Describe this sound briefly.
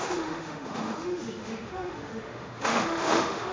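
Indistinct voices in a busy waiting room, with two louder bursts of hiss-like noise.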